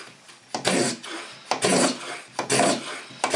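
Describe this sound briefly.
Lie-Nielsen No. 66 beading tool's hardened steel scraper blade scraping a profile along a narrow strip of wood in repeated push strokes.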